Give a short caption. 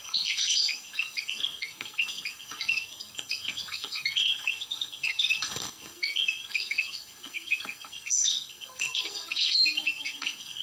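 A group of European goldfinches twittering and chirping together in a dense, unbroken chatter of quick high notes and trills.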